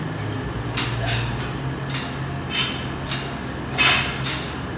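Sharp metallic clinks of iron weight plates knocking on a plate-loaded curl bar during biceps curls, about half a dozen at uneven spacing, the loudest about four seconds in, over a steady low hum.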